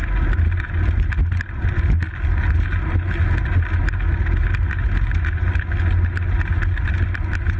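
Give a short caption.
Steady, loud low rumble of wind buffeting and frame vibration from a bicycle rolling over paving stones, picked up by a GoPro Hero 2 mounted on the seat post.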